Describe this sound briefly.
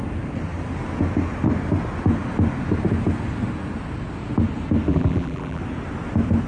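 Aerial fireworks bursting: an irregular run of dull booms and pops, some in quick clusters, over a steady low background rumble.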